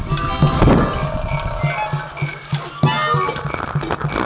Paddonhurst, Bulawayo, Zimbabwe - Coughing at work
Coughing at work due to poor health service delivery. Sound art by Kudzai Chikomo and Owen Maseko recorded at Ko-Maseko Art & Ceramics Studios.
January 2014